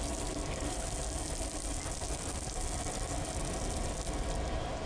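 Outdoor beach shower running steadily, its water spraying over a man and splashing onto the wet concrete floor. A brief vocal sound comes right at the start.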